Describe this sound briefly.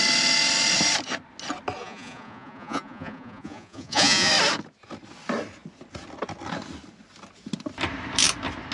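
Hand and tool work on a diesel heater installation under a van.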